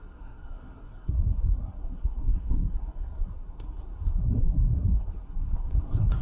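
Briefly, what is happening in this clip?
Steady low background hum with a few light clicks of small parts and tools being handled at a motorcycle engine.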